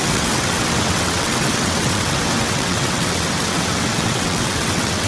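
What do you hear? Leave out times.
Water of Shiraito Falls, a wide curtain of thin streams pouring over a rock face into a pool, rushing steadily. The rush grows slowly quieter.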